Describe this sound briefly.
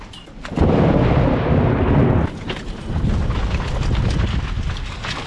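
Thunderstorm: heavy rain with many sharp pattering hits, and wind buffeting the microphone.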